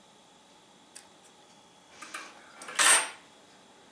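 Small handling sounds of scissors and thread being worked at a table: a faint click about a second in, then a short, louder scrape about three seconds in.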